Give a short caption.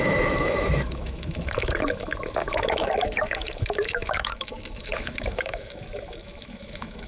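Underwater sound picked up by a camera.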